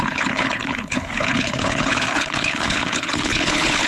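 Land snails in their shells poured from a sack into a metal cooking pot and stirred, the shells clattering steadily against each other and the pot.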